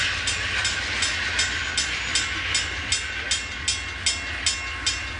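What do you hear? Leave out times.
An Amtrak passenger train's last cars pass over a grade crossing and run off with a heavy low rumble, while the crossing's warning bell rings in steady, evenly spaced strokes.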